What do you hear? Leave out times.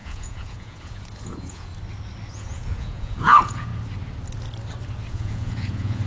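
Several small dogs playing and chasing each other on a lawn, mostly quiet.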